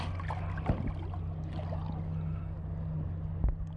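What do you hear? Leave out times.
Steady low drone of a motorboat engine, over water sloshing and splashing around an inflatable swim ring.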